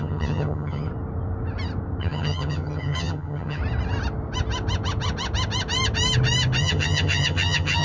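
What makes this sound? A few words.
bird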